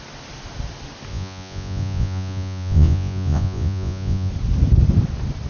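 Wind buffeting the microphone: an uneven low rumble that swells in gusts about halfway through and again near the end.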